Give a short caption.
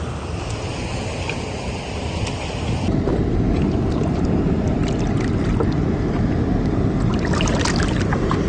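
Shallow lake water sloshing and splashing around a hand releasing a northern pike, with wind buffeting the microphone.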